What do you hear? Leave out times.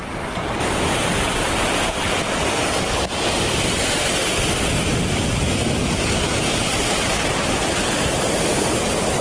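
Steady rush of surf washing over a shallow reef flat, with wind buffeting the microphone.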